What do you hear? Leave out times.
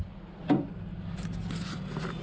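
Knocks, clicks and rustling from handling a new car's interior, with plastic-wrapped seats, over a steady low hum.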